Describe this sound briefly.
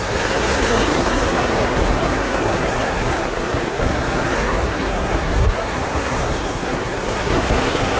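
Sea surf breaking and washing up the beach.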